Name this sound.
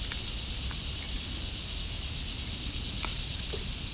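fishing lure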